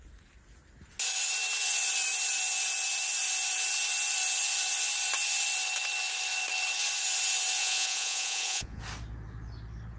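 Angle grinder with an abrasive disc running and grinding on a brass rod ring, dressing down the brazed joint, with a steady high whine. It starts suddenly about a second in and cuts off about eight and a half seconds in.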